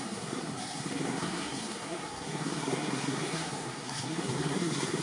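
Motor vehicle engine running, a steady low hum that stays at an even level throughout.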